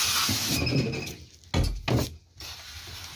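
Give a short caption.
Packing being handled in a cardboard box with a plastic-wrapped wire oven rack.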